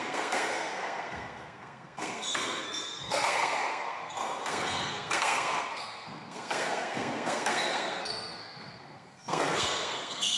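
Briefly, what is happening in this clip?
A squash rally.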